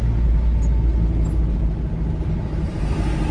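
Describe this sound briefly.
Engine of a road vehicle running steadily while being driven, a continuous low drone whose pitch shifts in steps a few times, with road noise.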